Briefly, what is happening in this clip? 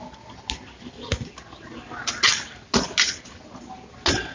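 Scattered sharp clicks and knocks with quiet between them.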